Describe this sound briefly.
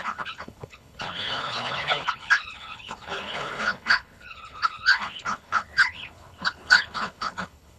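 A coop of chickens and ducks calling.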